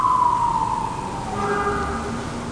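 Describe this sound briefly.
A siren.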